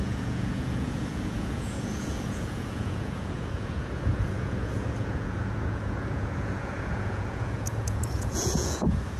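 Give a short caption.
Steady low rumble of road traffic passing at a distance.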